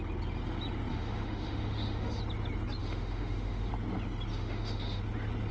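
A dump truck's diesel engine running with a steady low rumble. Birds chirp faintly over it.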